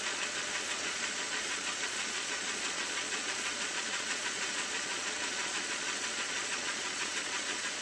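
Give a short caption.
Small metal lathe running steadily while a carbide-insert tool turns down one end of a generator rotor's metal shaft, with a low steady hum and a fast, even pulse in the noise.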